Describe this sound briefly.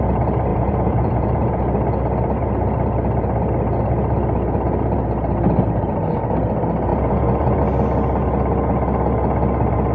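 Scania R480 hooklift truck's inline-six diesel running while the hydraulic hook arm is worked.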